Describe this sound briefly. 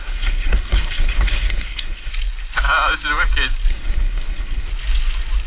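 Mountain bike riding fast down a rough dirt trail: a constant heavy wind rumble on the microphone, with tyre noise and frequent rattling knocks as the bike goes over roots and bumps.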